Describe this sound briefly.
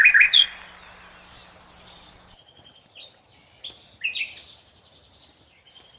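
Small songbirds chirping.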